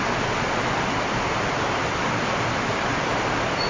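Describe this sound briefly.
Steady rush of a babbling stream.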